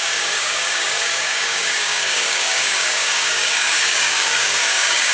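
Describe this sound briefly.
Loud, steady hiss of steam escaping from a burst large-diameter steam pipeline.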